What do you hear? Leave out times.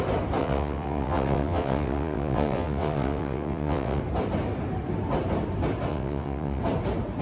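Osaka Metro Midosuji Line train running into the station close by, its wheels clacking over rail joints in a long string of sharp clicks.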